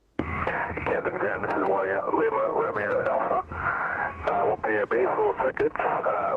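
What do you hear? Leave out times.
A radio call on the aircraft's VHF radio.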